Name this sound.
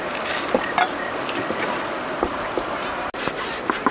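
water splashing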